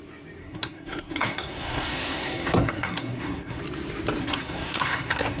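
Scattered metal clicks and clinks of hand tools and nuts being handled at an engine's water pump pulley, with one louder knock about two and a half seconds in.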